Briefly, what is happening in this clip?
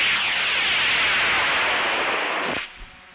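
High-power solid-fuel rocket motor lifting off and burning.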